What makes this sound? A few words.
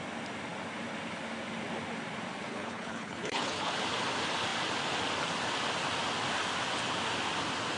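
ambient noise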